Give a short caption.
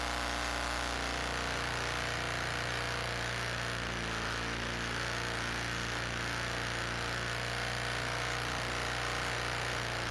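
Predator 212cc single-cylinder engine, mounted inboard in a canoe, running loud and steady at a constant speed.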